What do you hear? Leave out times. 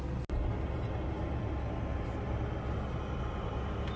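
Steady low rumble of a party bus's engine idling, heard inside the cabin.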